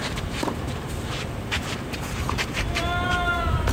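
Tennis ball struck hard by a racket about half a second in, followed by a few lighter ball hits or bounces. Near the end, a drawn-out high-pitched call rises slightly and falls over about a second.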